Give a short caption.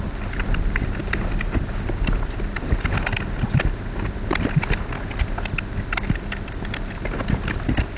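Irregular small clicks, taps and knocks of a car climate control unit's plastic parts being handled and fitted together during reassembly, with a couple of louder knocks, over a low steady hum.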